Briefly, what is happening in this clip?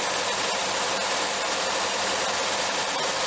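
Hercules 320 cubic-inch flathead six-cylinder engine, the upper engine of a Michigan TLDT20 truck crane, running steadily on all six cylinders after having been stuck for years.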